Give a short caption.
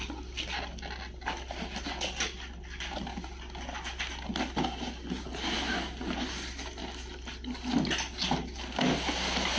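Cardboard box of a toy kitchen set being handled and opened: irregular rustling, scraping and knocks of cardboard and plastic.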